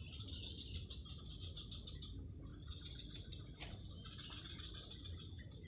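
Steady high-pitched insect drone, with a lower pulsing chirr that comes and goes, and a single click about three and a half seconds in.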